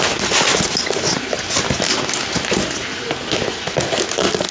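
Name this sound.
plastic bag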